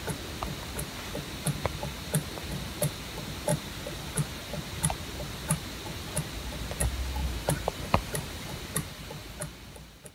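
Large Haynes Stirling hot-air engine running on its burner, giving a faint, fairly regular tick about three times every two seconds over a soft steady hiss. The sound fades out near the end.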